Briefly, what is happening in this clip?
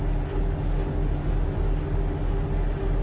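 Tugboat's diesel engines running steadily while towing a barge.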